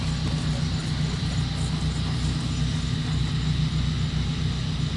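A motor running steadily with a low, even hum.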